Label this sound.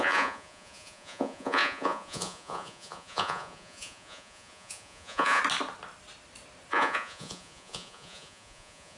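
food processor bowl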